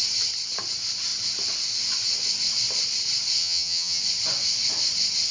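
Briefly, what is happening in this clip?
Cicadas singing in a loud, steady chorus, a high buzzing drone, with a few faint clicks and knocks.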